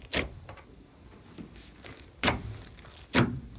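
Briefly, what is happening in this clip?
Hands squeezing, stretching and folding a large mass of slime.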